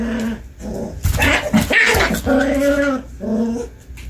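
Scottish terrier mother and her six-week-old puppy growling in a string of short, pitched growls, with one louder, sharp yap about two seconds in. The growling could be rough play or the mother disciplining the pup.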